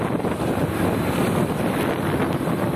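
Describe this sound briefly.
Wind buffeting the microphone of a phone held by a motorcycle passenger, with the motorcycle's engine running underneath as the bike rides through traffic. Loud and steady throughout.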